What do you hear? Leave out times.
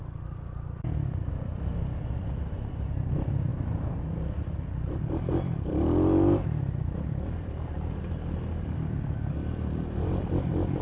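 Honda Tiger motorcycle's single-cylinder four-stroke engine running steadily as the bike rides along, with some clatter over rough ground.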